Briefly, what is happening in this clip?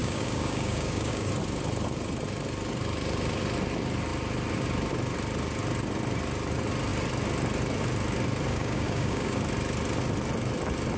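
Small motorboat's engine running steadily at speed, with the wake churning and rushing along the hull.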